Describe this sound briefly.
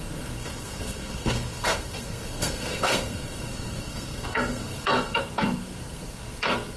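Handling knocks of metal parts on an aluminium extrusion frame.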